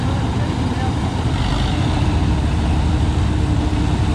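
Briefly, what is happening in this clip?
Massey Ferguson MF-487 combine harvester running steadily while its unloading auger discharges grain from the tank onto a tarp.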